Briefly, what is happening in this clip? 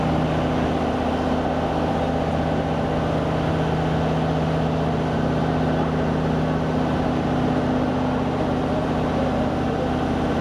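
Liebherr T 282 C mining haul truck's diesel engine running steadily under load as its hydraulic hoist raises the dump body.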